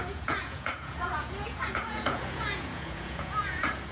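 Slices of pork sizzling on a street grill, with about six sharp, irregular metal clacks as tongs turn the meat on the grate.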